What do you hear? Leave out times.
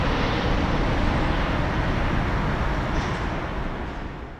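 Jet engine noise of a Boeing 737-700 airliner passing low overhead on final approach, gear down.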